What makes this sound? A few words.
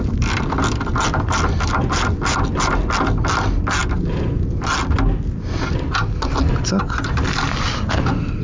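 ratchet wrench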